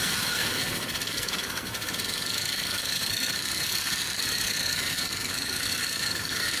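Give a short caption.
HO-scale model trains running on track.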